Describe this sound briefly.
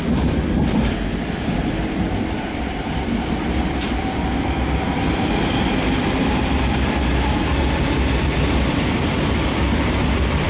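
Munich U-Bahn train running through a tunnel, heard from inside the passenger car as a steady low rumble.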